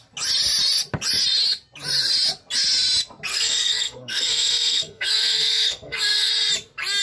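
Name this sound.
piglet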